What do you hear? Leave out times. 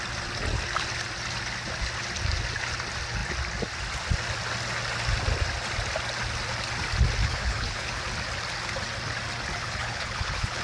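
Water trickling and splashing over the rocks of a pondless waterfall just switched on, a steady small-stream sound. A few soft low thumps come and go through it.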